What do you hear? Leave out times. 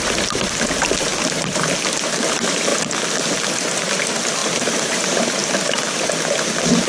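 Solo canoe paddling: the paddle dipping and pulling through the water, with splashes and drips off the blade and many small clicks and taps scattered throughout.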